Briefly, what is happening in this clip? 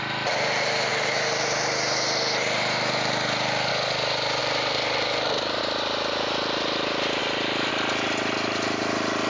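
Pressure washer running steadily.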